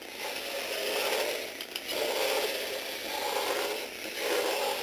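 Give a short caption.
Small electric motor in a Tamiya Universal Gearbox whirring through its plastic gears as it drives a Lego Technic remote-control car.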